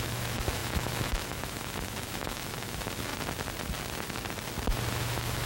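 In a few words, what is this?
film noise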